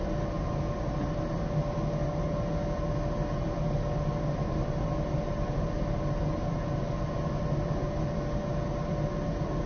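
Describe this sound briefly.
Boiler-room machinery running: a steady mechanical hum of fans and motors with a constant whine.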